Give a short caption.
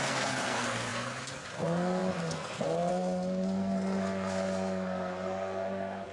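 Two rally cars pass one after the other on a gravel road.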